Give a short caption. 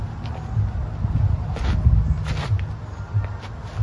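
A person stepping, shuffling and planting their feet on wood mulch, with a few short sharp scuffs, over a low uneven rumble.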